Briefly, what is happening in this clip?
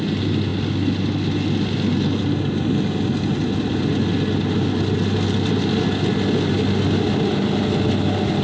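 Kubota DC-70 combine harvester's diesel engine running steadily at working speed with a low, even hum.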